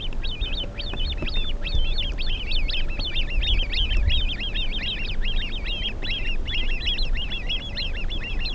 Unieszewo, Jezioro, Wiosła - Small duckies, calm lake
Poland, 27 July, ~15:00